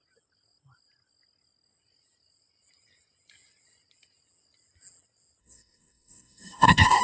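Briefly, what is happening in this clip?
Crickets trilling faintly and steadily at a high pitch.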